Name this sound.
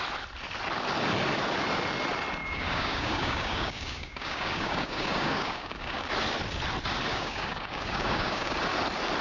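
skis on snow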